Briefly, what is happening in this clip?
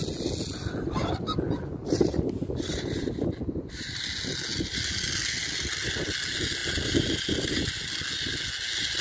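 Wind buffeting the microphone, with a faint, steady high whine under it from the small geared motor of a solar-powered toy robot running in sunlight.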